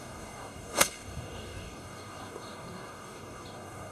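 A golf iron striking the ball on a full swing: one sharp crack about a second in.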